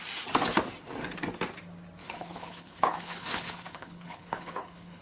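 Cardboard box and packaging being handled as a boxed electric griddle is unpacked: several sharp knocks and rustles in the first two seconds, then a single click about three seconds in. A low steady hum runs underneath.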